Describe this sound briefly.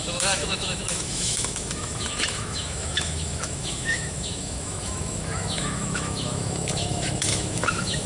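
Sharp, scattered clacks of a woven sepak takraw ball being kicked back and forth.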